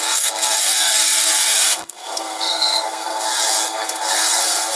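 Laguna 1836 wood lathe running with a steady hum while a gouge cuts the spinning mallee burl and resin blank, making a hissing, scraping shaving sound. The cutting is loudest in the first two seconds, breaks off for a moment, then carries on more quietly.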